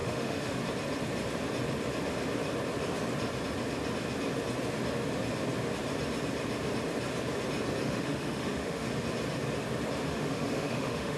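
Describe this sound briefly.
Dental (disposable surgical) mask production machine running, a steady, dense mechanical clatter with an underlying hum.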